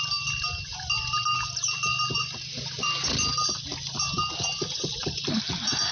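A small cattle bell clinking over and over, each strike a short clear ringing note, amid cows and suckling calves. A patch of quick low knocks and scuffs sounds in the middle.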